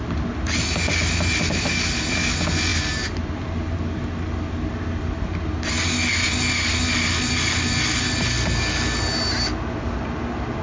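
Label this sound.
electric screwdriver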